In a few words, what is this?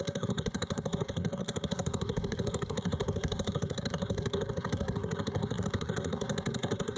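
outboard motor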